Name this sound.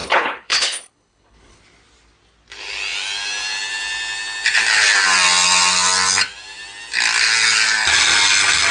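rotary tool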